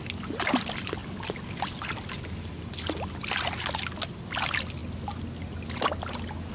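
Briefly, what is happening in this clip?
Shallow muddy water splashing, sloshing and dripping in irregular bursts as hands move through it and a wet cast net is lifted and handled.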